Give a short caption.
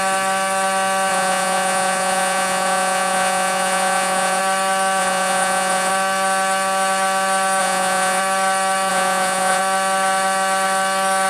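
CNC milling spindle running while its bit cuts a flat sheet, a steady machine whine made of several even tones.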